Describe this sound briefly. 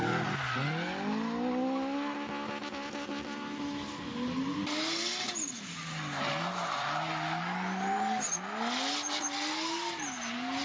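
Race car engine revving up and down over and over, its pitch rising and falling, with tyres squealing and skidding as it drifts.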